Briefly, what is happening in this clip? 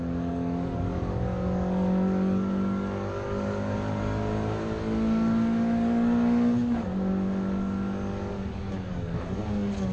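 Toyota MR2 race car's engine at racing speed, heard from inside the cabin. Its pitch climbs and falls repeatedly, with short breaks at the gear changes.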